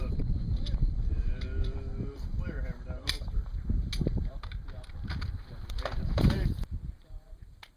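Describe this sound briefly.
Rapid handgun fire during a timed practical-shooting stage.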